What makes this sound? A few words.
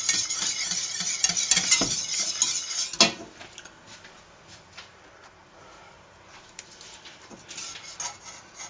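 whisk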